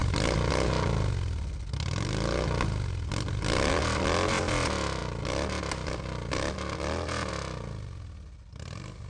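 Harley-Davidson Street Glide's Twin Cam 103 V-twin running through Rinehart 4-inch slip-on mufflers with DBX 4.0 baffles. It is revved up and down several times and settles back toward idle near the end.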